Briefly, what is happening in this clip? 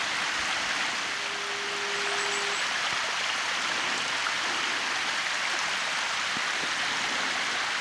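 Small waterfall with a steady rush of falling water.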